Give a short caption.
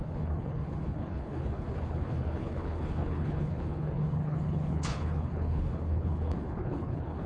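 Steady low engine drone with wind buffeting the microphone.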